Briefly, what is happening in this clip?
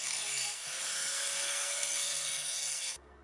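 Angle grinder cutting steel plate, first in several short bursts.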